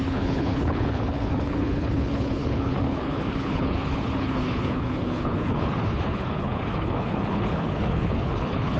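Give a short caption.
Motorcycle engine running while riding, under heavy wind noise on the microphone.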